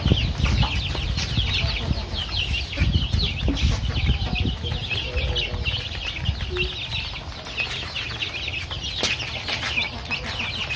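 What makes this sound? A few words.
chicks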